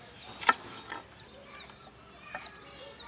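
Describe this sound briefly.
Knife chopping green bell pepper on a wooden cutting board.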